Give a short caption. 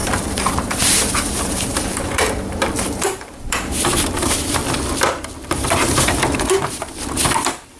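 Irregular clicks, taps and knocks of the plastic housing of a Posiflex Jiva POS terminal being handled, with its cover being fitted back on.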